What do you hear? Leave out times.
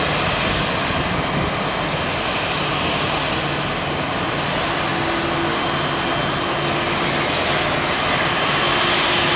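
Jet engines of a taxiing Boeing 787 airliner running at low taxi power.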